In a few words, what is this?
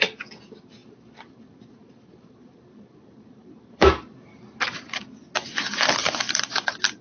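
card pack wrapper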